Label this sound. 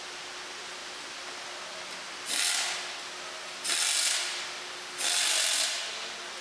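hiss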